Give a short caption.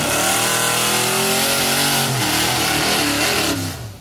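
Gasoline pickup truck engine at full throttle pulling a weight-transfer sled, the revs rising and falling.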